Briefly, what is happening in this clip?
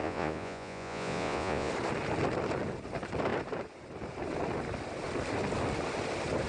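Typhoon-force wind from the inner core of a Category-3 typhoon, blowing hard and loud in surging gusts that buffet the microphone.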